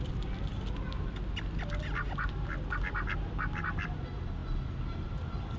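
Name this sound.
duck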